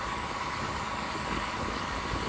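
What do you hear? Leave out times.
Caterpillar 12H motor grader's six-cylinder diesel engine running steadily while its hydraulics raise and lower the moldboard blade, with a steady whine over the engine rumble.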